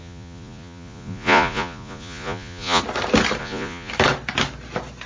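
Makeup items being handled on a table: irregular sharp clicks and knocks of small containers and tools with some rustling, starting about a second in.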